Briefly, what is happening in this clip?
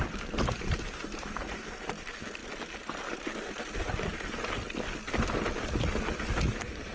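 Mountain bike riding down a rocky dirt trail: tyres crunching over dirt and loose stones, with a constant run of small knocks and rattles from the bike and an uneven low rumble underneath.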